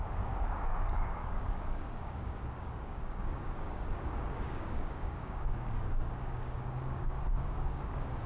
Staten Island South Beach Ambiance (facing land)
Ambiance of Staten Island's South Beach, with device facing the land and a distance boulevard (Father Capodanno Boulevard). The Atlantic Ocean sprawls behind the recording device. Fades off as an incoming plane nears (South Beach falls under Newark airspace).
Edited to remove wind noise.
Recored on 01/07/2021 with an H4n.
distant, NYC, laps, lapping, ambiance, Staten, ocean, distance, Atlantic, field-recording, beach, Island, South, waves, street, boulevard